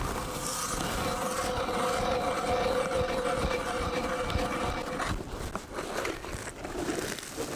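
Ice auger boring a hole through sea ice: a steady grinding with a held tone from about a second in, stopping just after five seconds in as the auger breaks through.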